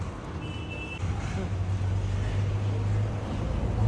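Street traffic: a vehicle engine's low rumble that swells about a second in, with a short high beep near the start.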